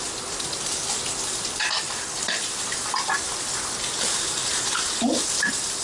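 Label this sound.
frying pan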